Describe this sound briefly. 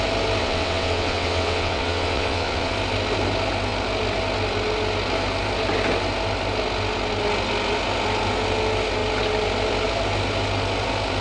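Ponsse Elk forwarder's diesel engine running steadily under crane work.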